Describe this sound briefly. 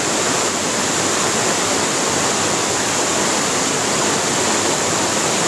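Forest waterfall and mountain stream rushing steadily over rocks.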